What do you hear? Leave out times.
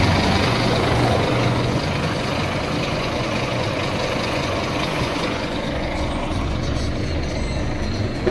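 Scania P310 truck's diesel engine idling steadily.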